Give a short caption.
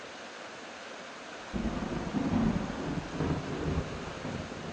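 Heavy rain falling steadily, with two rolls of thunder.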